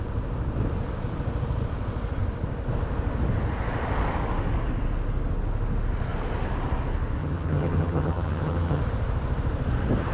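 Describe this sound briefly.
Wind buffeting the microphone on a moving motorbike, a loud, steady rumble, with the bike's engine and road noise running faintly underneath.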